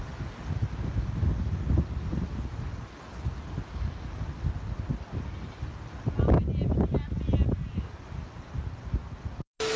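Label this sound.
wind noise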